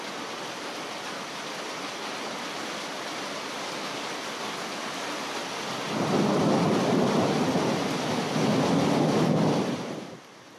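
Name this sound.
thunderstorm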